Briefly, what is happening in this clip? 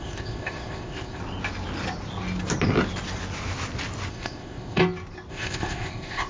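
Hand tools and small metal parts clicking and clinking irregularly against the carburetor and throttle linkage of a 1974 Briggs & Stratton 3HP engine as it is taken apart.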